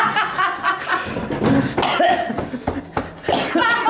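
People laughing and chuckling.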